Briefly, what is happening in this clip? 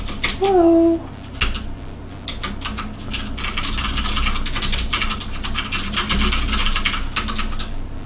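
Computer keyboard being typed on in quick runs of keystrokes, with short pauses between the runs.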